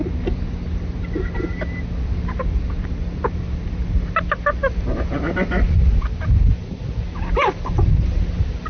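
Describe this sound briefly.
A flock of chickens close by, clucking softly now and then while pecking at feed on the ground, with many short pecking taps.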